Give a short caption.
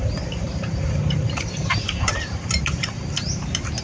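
A person eating grilled meat: chewing with repeated short wet mouth clicks and smacks, and chopsticks now and then clicking against a ceramic bowl, over a low steady background hum.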